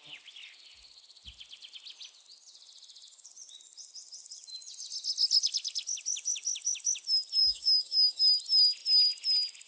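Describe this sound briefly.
Songbirds singing in repeated bouts of fast trilled phrases.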